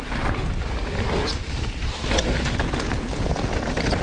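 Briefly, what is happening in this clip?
Mountain bike running fast down a rough dirt trail: wind noise on the camera microphone with tyres rumbling and frequent knocks and rattles from the bike over roots and bumps.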